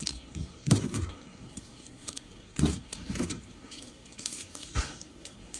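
Crisp chiroti-rava crust of fried ivy gourd crunching and crackling as the pieces are broken apart by hand, in a few short crunches about a second, three seconds and five seconds in. The crunch is the sign that the semolina coating has fried crisp.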